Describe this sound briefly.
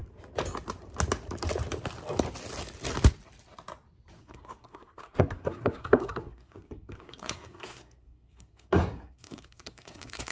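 A trading-card box being opened and its foil pack handled and torn open by hand: crinkling, rustling and sharp snaps in several spells with short pauses between them.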